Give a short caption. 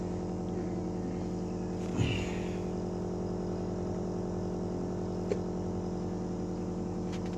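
A steady machine hum made of several steady tones, with a few brief knocks or handling noises.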